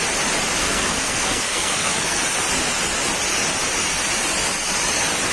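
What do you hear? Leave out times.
Z410 CNC plasma cutter's torch cutting sheet steel: a loud, steady hiss of the plasma arc and cutting air.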